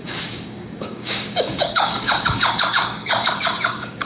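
A quick run of short squeaks, each falling in pitch, several a second, starting about one and a half seconds in.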